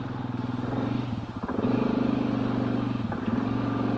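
ATV engine running under throttle on rough ground. The note dips and picks up again twice, each time with a brief knock, about a second and a half apart.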